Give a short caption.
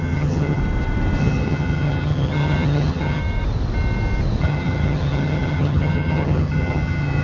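XC Tracer Maxx paragliding variometer beeping over wind on the microphone, signalling lift.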